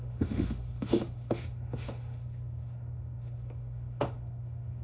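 Sticky lint roller rolled over a polyester shirt: several short strokes in the first two seconds, then one sharp click about four seconds in.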